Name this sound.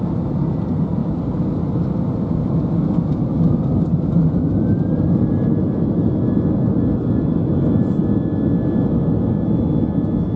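jet engine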